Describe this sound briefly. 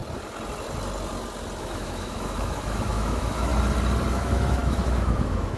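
Road noise of a Citroën C4 Grand Picasso on the move, heard just outside the front wheel: the soundproofed tyre rolling on asphalt.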